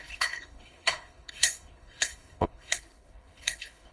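Repeated sharp clicks of a GoPro Hero 8's button being pressed over and over, about one press every half-second to second, while the camera freezes and does not respond: the SD-card error the camera keeps throwing with this memory card.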